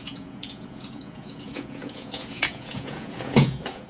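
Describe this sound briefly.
Close-miked chewing of Home Run Ball chocolate-filled choux-puff snacks.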